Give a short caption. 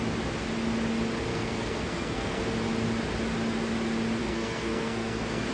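Parked R68 subway car humming steadily while it stands at the platform, its onboard electrical and ventilation equipment running.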